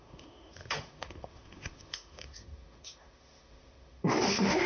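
A few light clicks and snips of hair scissors being handled, then, about four seconds in, a sudden loud burst of laughter.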